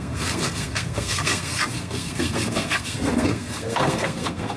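Cloth rag rubbing over the plastic top cover of an Epson LX-300+ dot matrix printer, wiping it in repeated uneven strokes.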